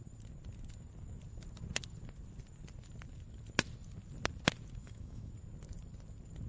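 Wood fire burning in a fireplace: a low steady rumble of flames with scattered crackles and a few sharp pops, the loudest ones close together about four to five seconds in.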